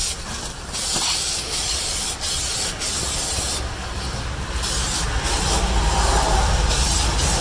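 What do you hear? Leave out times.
Aerosol can of Dupli-Color fabric spray paint hissing in many short bursts, stopping and starting over and over, with some rubbing sounds in between.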